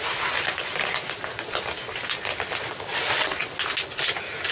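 Plastic outer sleeves of LP records crinkling and rustling as record sleeves are slid along and pulled from a packed shelf, with a string of small clicks and scuffs.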